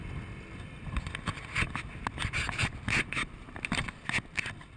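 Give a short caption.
Honda Forza 125 scooter on the move: its single-cylinder engine and wind rumbling steadily on the handlebar microphone.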